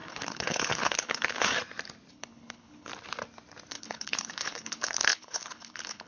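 Small clear plastic bag crinkling as it is handled, in bursts of crackle, heaviest in the first two seconds.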